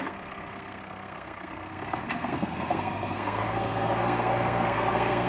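JCB 3DX backhoe loader's diesel engine running, its revs rising about one and a half to two and a half seconds in and then holding at a steady, louder pitch as the front loader bucket is worked.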